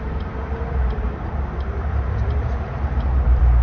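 Steady low rumble of engine and road noise heard from inside a moving car.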